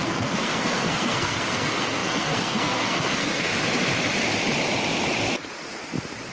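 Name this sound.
ambient noise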